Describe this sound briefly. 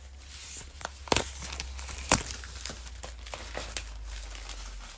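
Plastic shrink-wrap being torn off a 16-inch MacBook Pro box along its pull tabs and pulled away, crackling and crinkling in two long stretches.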